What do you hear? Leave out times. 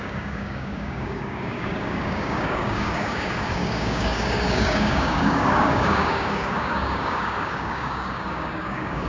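Highway traffic noise.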